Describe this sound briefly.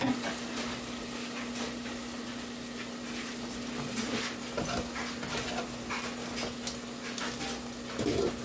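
Kielbasa sizzling faintly under the glass lid of an electric skillet, over a steady low hum, with scattered clinks and knocks of kitchen dishes and utensils about a dozen times.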